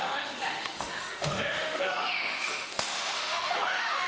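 A dull thump about one and a half seconds in, then one sharp crack near the end, like a balloon bursting inside a wrestler's balloon-stuffed long johns, over people talking.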